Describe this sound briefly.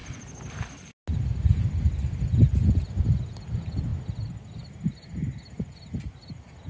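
Wind buffeting the phone's microphone in low gusts.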